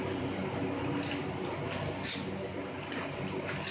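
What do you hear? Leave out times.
Newspaper sheets being handled and smoothed by hand.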